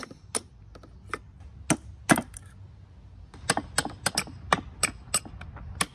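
Hammer striking a steel punch to tap pins out of the shift rails and forks of a Peugeot BA10 five-speed manual transmission: a few spaced, sharp metallic taps, then a quicker run of taps in the second half.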